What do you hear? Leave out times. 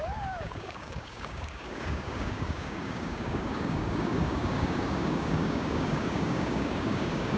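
Ocean surf breaking and washing up a sandy beach.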